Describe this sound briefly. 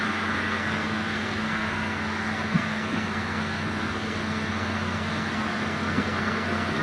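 Diesel-electric freight locomotives, a GE unit among them, working hard under throttle as the train gets under way: a steady, deep engine drone with a low hum, broken by a few brief sharp clicks.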